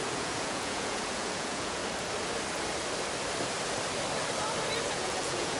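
Rushing water of a mountain gorge stream and its waterfalls, a steady, even rush of noise.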